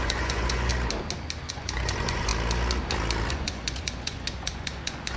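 Battery-powered Hess toy helicopter with its rotor spinning, giving an even, rapid clicking of about five or six a second over a low motor hum.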